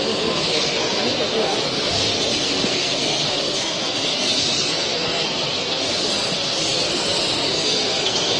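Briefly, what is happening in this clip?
Dense chorus of many caged show finches, European greenfinches among them, chirping and singing at once, over a steady murmur of people's voices in the hall.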